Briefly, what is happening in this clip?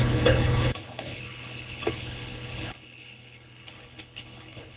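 Raw chicken pieces sizzling in hot oil and spice masala in a metal kadai, stirred with a metal spatula that scrapes and clicks against the pan.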